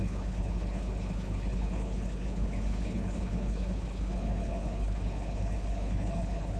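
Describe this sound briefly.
Car engine idling steadily, a low even hum heard from outside the car.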